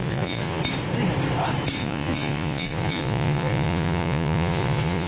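Light, sharp metallic taps, about six in the first three seconds, over a steady low hum of workshop machinery.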